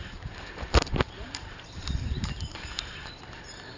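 Wind and road rumble on a moving camera, with two sharp clicks a fraction of a second apart about a second in.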